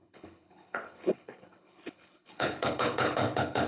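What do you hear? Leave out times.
Spoons and bowls clattering while coloured cake batter is mixed.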